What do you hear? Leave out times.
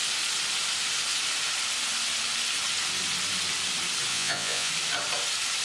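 Beef liver and sliced onion frying in a skillet, a steady sizzle.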